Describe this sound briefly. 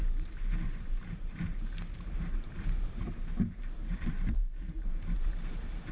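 Strong wind buffeting the microphone as a Sunfish sailboat's hull planes through choppy water, a continuous low rumble broken by irregular slaps and spray hitting the deck.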